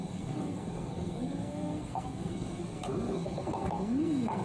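Restaurant room noise: background voices over a steady hum, with a few sharp metal clinks in the second half as a stainless tabletop barbecue grill is set up.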